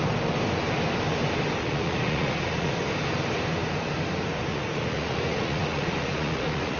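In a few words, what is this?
jet airliner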